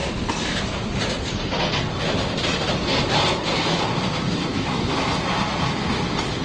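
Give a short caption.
Long intermodal freight train of container and tank-container wagons rolling past close by, its wheels clattering steadily over the rails. The sound holds at a steady level throughout.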